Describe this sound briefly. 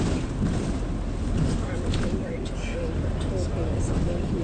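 Inside a moving bus: steady engine drone and road noise as the bus runs along, with faint voices in the background.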